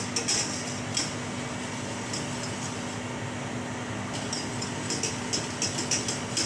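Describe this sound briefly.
Wire balloon whisk stirring sugar and water in a stainless steel saucepan, with rapid clinks and scrapes of metal on metal.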